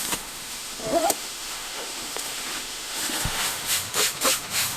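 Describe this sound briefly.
Hand trigger spray bottle misting a rubber hunting boot.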